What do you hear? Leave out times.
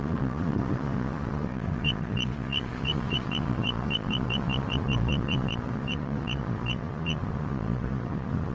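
Entry-level radar detector beeping a K-band alert set off by an automatic door opener.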